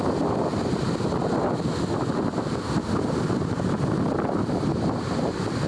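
Wind buffeting the microphone, loud and steady, over the wash of ocean waves breaking in the shallows.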